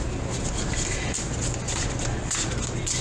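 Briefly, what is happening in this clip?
A deck of reading cards being shuffled and handled by hand.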